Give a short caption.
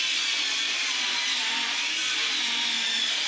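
Cordless power saw cutting through a sheet of OSB, running steadily at full speed on a freshly swapped battery; the blade is fine, and the earlier bogging down was a flat battery.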